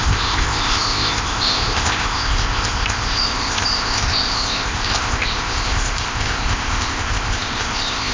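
Steady background hiss with a low hum, and faint, short high chirps repeating every second or so.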